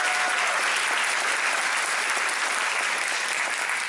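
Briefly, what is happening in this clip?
Audience applauding, loud and sustained.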